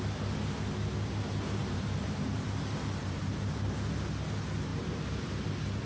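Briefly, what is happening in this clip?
Tour boat's engine running steadily with a low hum, under a loud, even rush of wind on the microphone.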